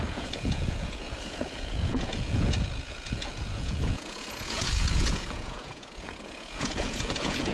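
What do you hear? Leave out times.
Mountain bike ridden over a rough, rocky trail: tyres on stones and the bike rattling, with irregular knocks and clatters. Heavy low rumbles swell and fade at times.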